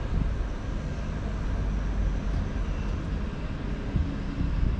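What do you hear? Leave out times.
Steady city street noise, mostly the low rumble of motor traffic.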